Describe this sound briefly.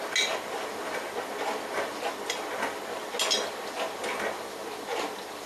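Bosch Logixx WAS32461 front-loading washing machine tumbling a small load during its prewash: water sloshing in the turning drum, with frequent irregular clicks and taps and a few sharper knocks.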